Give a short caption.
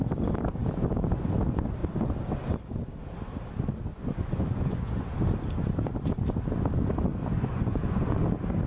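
Wind buffeting the camera's microphone.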